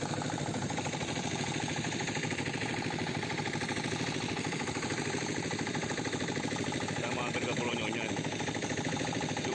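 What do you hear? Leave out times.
Engine of a motorised outrigger fishing boat running steadily under way, a loud, even, fast chugging that does not change.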